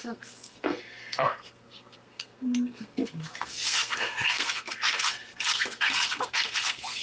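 Playing cards being dealt from a shoe and slid across a felt blackjack table: a quick run of swishes in the second half. Before that comes a sharp clack about a second in, as a casino chip is set down.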